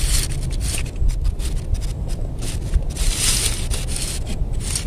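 Wind buffeting the microphone as a steady low rumble, with a few short bursts of rustling and scraping on top.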